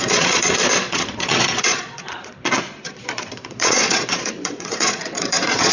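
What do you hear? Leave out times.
Foosball game in play.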